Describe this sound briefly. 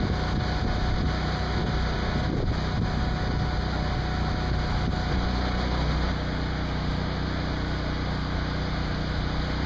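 Tracked underwater cleaning robot's motors running with a steady low hum as it crawls out of the shallows onto the sand.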